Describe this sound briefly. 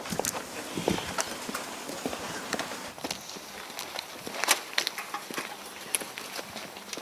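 Hurried footsteps of a group of people on a pavement: an irregular patter of steps.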